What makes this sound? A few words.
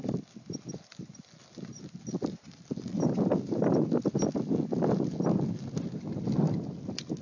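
horse hooves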